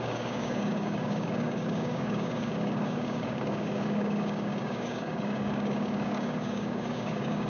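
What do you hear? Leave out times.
Homemade wooden milling machine running, its motor giving a steady hum.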